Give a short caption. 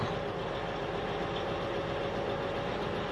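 Truck engine running and revving.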